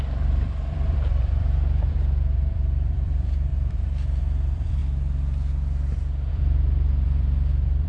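An engine idling steadily: an even, deep low rumble that holds the same throughout.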